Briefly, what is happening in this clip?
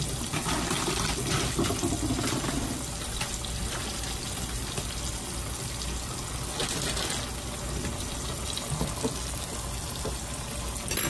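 Pork chops frying in a pan with a steady sizzle, broken by occasional clicks of metal tongs.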